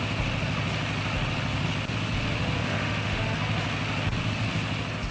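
Heavy truck engine idling steadily, with an even rush of air from large drying fans over it, as a cement mixer truck stands in a truck wash.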